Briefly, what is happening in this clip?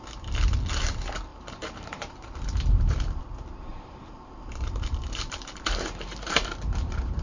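Foil trading-card pack wrappers being torn open and crinkled, with cards handled and tapped between the tears, quiet and in short repeated bursts.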